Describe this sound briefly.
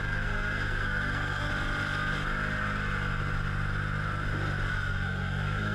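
Quad bike (ATV) engine running under load as it ploughs through mud and puddles, its pitch rising and falling gently with the throttle.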